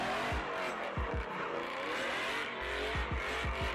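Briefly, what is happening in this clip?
Ford Transit van fitted with a BMW M60B40 4.0-litre V8, revving hard with its pitch rising and falling as the rear tyres spin and screech on tarmac.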